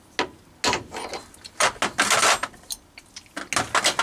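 A handful of sharp metal clicks and knocks, with a quick rattle just past the middle, as a steel ER32 collet chuck holding a drill is pulled out of a lathe tailstock and handled.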